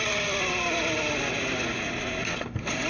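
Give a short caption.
Lego Power Functions motor whirring through its gears as it drives the linear actuator that pulls the brake strings. The whine runs in three or four stretches with short stops between them, its pitch mostly falling within each run.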